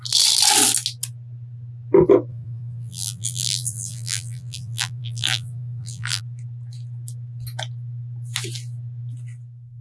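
Silicone spatula folding thick, sticky chocolate brownie batter in a glass bowl: wet squishing and scraping against the glass. There is a louder scrape about half a second in, a double knock about two seconds in, then scattered short scrapes, all over a steady low hum.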